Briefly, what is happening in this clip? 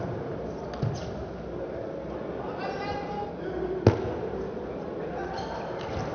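A few sharp clicks of a table tennis ball striking bats, table and floor.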